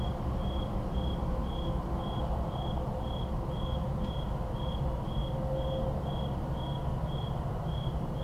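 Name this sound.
cricket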